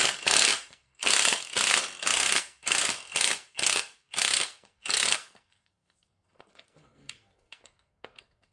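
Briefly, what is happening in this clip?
Cordless electric ratchet turning the screw of a ball joint press to push a cap out of a front axle shaft U-joint.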